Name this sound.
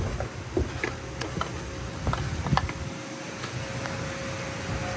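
motor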